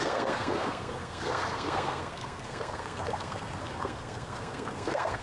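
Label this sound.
waves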